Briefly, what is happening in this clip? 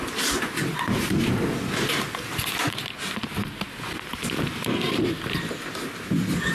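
Handling noise in a small wooden hut: scattered knocks, clicks and rustles as a heavy book is set down on wooden planks and the camera is moved about and set up.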